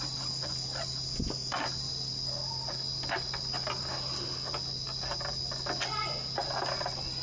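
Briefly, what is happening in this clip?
Steady high insect chirring, like crickets, with scattered sharp clicks and knocks as a knife blade pries an LED board out of a plastic solar floodlight housing.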